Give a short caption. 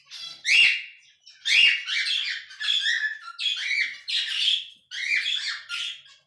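Charcoal cockatiel whistling and chirping.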